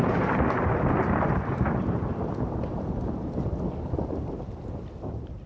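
A long crackling rumble that fades away gradually.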